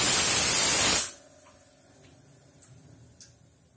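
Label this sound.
hiss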